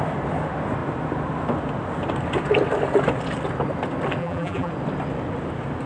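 A stubborn stain being scrubbed out of a thick shag carpet by hand: a soft, steady rubbing noise.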